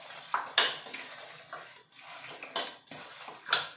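Chicken pieces being stirred into a wet spice and lemon-juice marinade in a bowl: a soft rustle with a few sharp clinks against the bowl.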